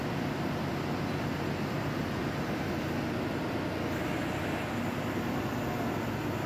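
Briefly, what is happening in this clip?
Loud, steady machinery din with a fast, even low rumble that does not change, typical of a ship's engine room with machinery running.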